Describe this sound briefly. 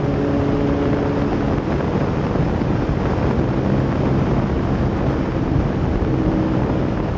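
Lamborghini Diablo SE30's V12 engine accelerating.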